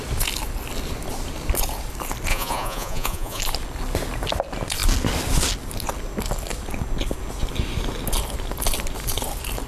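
Biting and chewing a rolled pastry, with many sharp, irregular crunchy crackles from the bites.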